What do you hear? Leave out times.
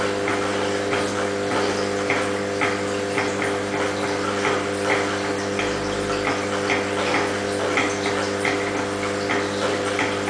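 Steady electrical hum from aquarium equipment such as a pump.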